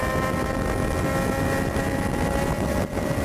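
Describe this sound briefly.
Yamaha XJ6's inline-four engine with an open, de-baffled exhaust, cruising at a fairly steady speed.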